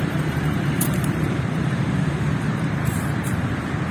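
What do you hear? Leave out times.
Steady low rumble of distant road traffic.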